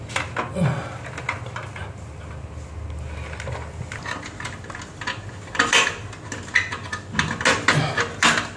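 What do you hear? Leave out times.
Irregular sharp clicks and light knocks of hand work on a consumer unit, plastic and metal parts and wires being handled.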